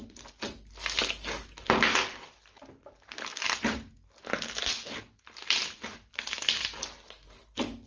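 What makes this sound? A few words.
slime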